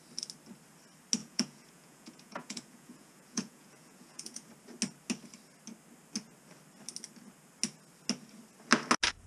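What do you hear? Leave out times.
Irregular sharp metallic clicks and taps of tools and parts being handled as the Honda HRX 537's hydrostatic drive unit is bolted back together on a workbench.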